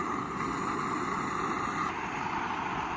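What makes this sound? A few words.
camp stove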